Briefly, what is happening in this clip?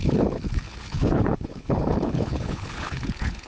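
Rocky Mountain 790 MSL mountain bike rolling fast down a rocky dirt trail: tyres crunching over dirt and stones, with frequent knocks and rattles from the bike as it hits rocks, over a continuous low rumble.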